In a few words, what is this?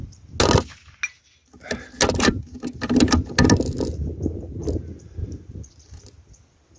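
rifle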